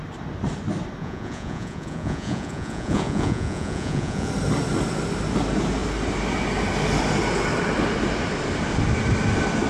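Hitachi Class 800 Azuma train running in along the platform, its rumble growing louder, with clicks from the wheels in the first few seconds and a steady high whine coming in about halfway.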